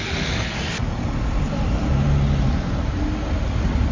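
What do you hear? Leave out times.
City street traffic.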